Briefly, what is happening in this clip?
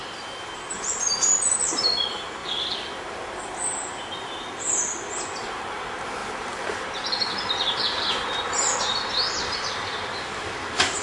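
Birds chirping and singing over a steady outdoor background hiss.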